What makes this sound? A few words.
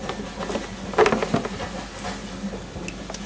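goat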